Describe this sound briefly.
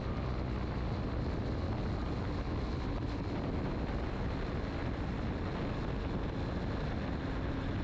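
Aerolite 103 ultralight's engine and pusher propeller running steadily, with wind rushing past, during a low approach and landing.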